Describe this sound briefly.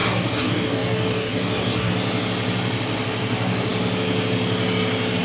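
Steady low hum and hiss of room background noise, like a fan or other small motor running.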